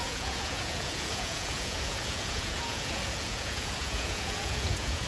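Steady rushing outdoor noise with a low rumble underneath and faint distant voices.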